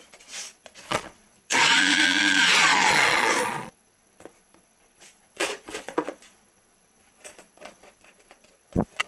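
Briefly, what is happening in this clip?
Homemade mini table saw, an 895 DC motor driving a 100 mm circular saw blade.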